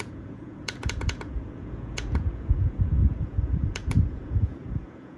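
Plastic push-buttons on a battery-powered clip fan's control panel clicking, a dozen or so sharp clicks in small clusters, with low rubbing and bumping from the hand holding the fan's body.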